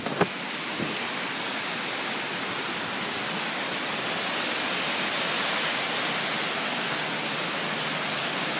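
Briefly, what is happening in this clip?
Heavy rain pouring down onto a wet street, a steady dense hiss.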